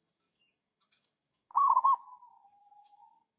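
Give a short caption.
Zebra dove (perkutut) cooing.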